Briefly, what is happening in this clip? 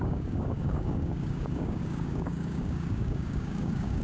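Motorcycle engine running while riding along a road, with heavy wind rumble on the microphone.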